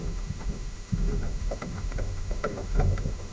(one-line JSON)
{"title": "Lithuania, Sudeikiai, on pontoon", "date": "2013-05-19 14:10:00", "description": "recorded with contact mics", "latitude": "55.62", "longitude": "25.68", "altitude": "141", "timezone": "Europe/Vilnius"}